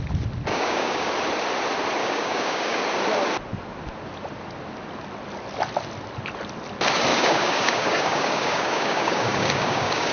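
Rushing river water running over a shallow, rocky riffle: a steady rush that jumps abruptly in loudness three times, quieter in the middle stretch.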